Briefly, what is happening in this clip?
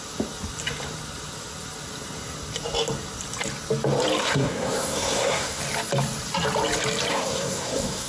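Milk pouring in a steady stream into a pot of boiled rice, splashing and filling.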